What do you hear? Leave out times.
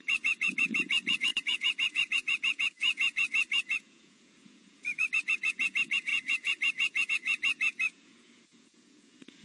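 Young osprey food calling.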